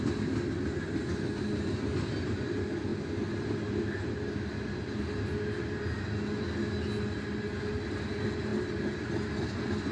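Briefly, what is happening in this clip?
Coal hopper cars of a freight train rolling steadily past at close range: a continuous rumble of steel wheels on the rails.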